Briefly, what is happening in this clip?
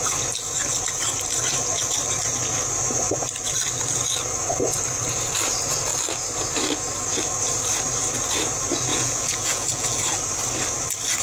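Freezer frost crunching and crackling: many irregular sharp crunches over a steady high hiss.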